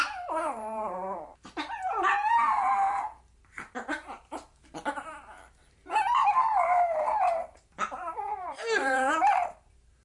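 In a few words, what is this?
dog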